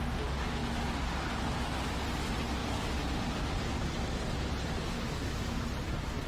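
Rainy city street ambience: a steady hiss of rain and wet roads over a low rumble of traffic.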